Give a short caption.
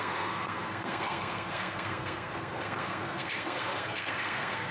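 Tennis rally: sharp pops of the ball struck by rackets and bouncing on the court, echoing under an inflatable air-dome roof.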